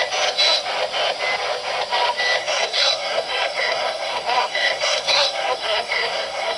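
P-SB11 spirit box sweeping through radio stations: choppy static and snippets of broadcast pulsing about five times a second, with a few louder bursts. The investigators take one fragment for a voice answering "sí".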